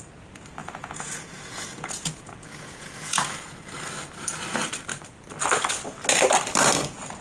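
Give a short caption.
Steel pliers being hand-sanded with a small piece of silicon carbide abrasive paper.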